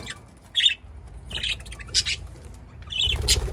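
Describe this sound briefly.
A flock of budgerigars chattering and chirping in short bursts, with wingbeats as birds fly about. Several low rumbling swells come and go.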